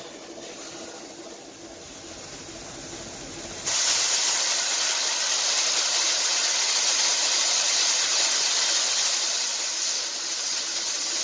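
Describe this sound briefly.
Steam locomotive releasing steam.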